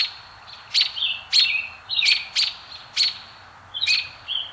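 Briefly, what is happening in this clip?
American robin singing.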